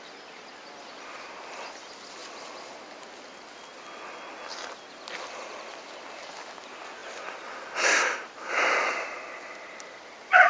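A hunting dog gives two short, sharp barks close together near the end, over faint outdoor background. A little before them come two brief noisy swishes.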